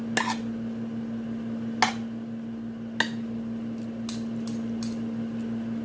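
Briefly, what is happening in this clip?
Metal fork and spoon clinking and scraping against a plate in sharp, scattered clicks.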